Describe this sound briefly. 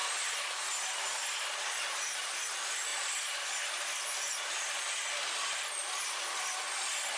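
Double-stack intermodal freight train's well cars rolling past, their steel wheels on the rails making a steady rubbing noise.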